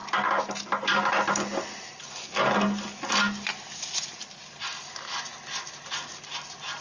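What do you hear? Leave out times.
Metal clicking and rattling in short bursts as the supply-line nut at a chrome angle-stop valve under a toilet is worked loose, disconnecting the toilet's water supply. The bursts come about a dozen times, with quieter ticking between.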